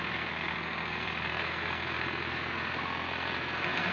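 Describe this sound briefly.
Powertrac 445 DS tractor's diesel engine running.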